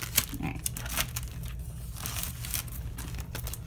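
Clear plastic cellophane sleeve crinkling in irregular bursts as it is handled and pulled open off its sticky seal, with a few sharper crackles near the start.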